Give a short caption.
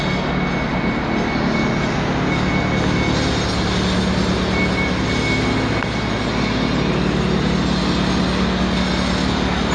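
Precast concrete plant machinery running steadily: a constant din with a low hum underneath and a thin high whine that comes and goes.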